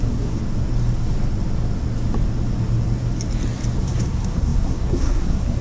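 Steady low hum of room background noise, with a few faint light clicks about halfway through.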